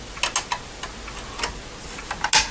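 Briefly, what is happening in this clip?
Small clicks and knocks of a plastic card reader being pushed and fitted into its housing.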